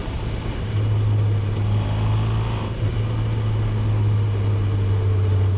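Honda CB1000R's inline-four engine and exhaust running steadily under way inside a road tunnel. The engine note grows louder about half a second in and then holds steady.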